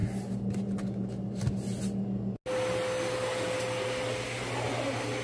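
Soft rustles and clicks of paper banknotes being wiped over a low hum, then after an abrupt cut a vacuum cleaner motor running steadily with a constant whine.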